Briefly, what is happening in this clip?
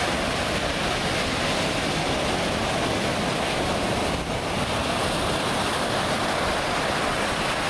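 Ocean surf breaking steadily, mixed with wind buffeting the microphone.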